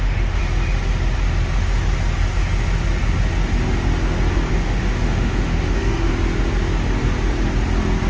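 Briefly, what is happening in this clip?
Steady low rumble of an LNG-fuelled car ferry's engines and side thrusters working as it berths.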